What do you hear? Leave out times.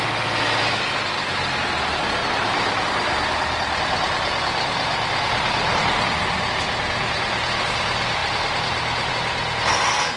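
Diesel engines of heavy FTF trucks idling and running, Detroit Diesel-powered.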